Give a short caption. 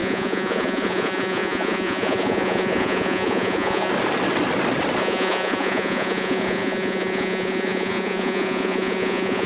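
Paramotor engine and propeller running at a steady pitch in flight, a constant drone over a rush of noise.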